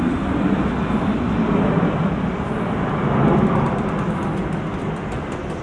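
Street traffic noise with a vehicle going by: a steady rush that swells to its loudest a little past the middle and then eases off.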